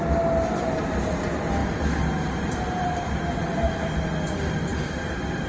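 Jakarta MRT train heard from inside the carriage, running over the track with a steady low rumble as it slows into a station. Its electric motor whine falls slowly in pitch as it brakes.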